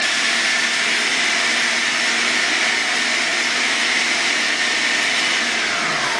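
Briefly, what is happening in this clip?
Electric food processor motor starting with a rising whine, running steadily as it grinds steamed pumpkin and icing sugar into a purée.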